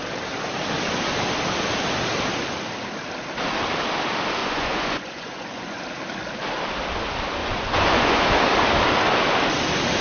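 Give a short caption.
A mountain stream and waterfall rushing over rocks: a steady roar of water that jumps abruptly louder or quieter several times.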